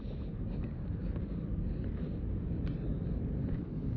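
Steady low rumble of water pouring through a dam spillway.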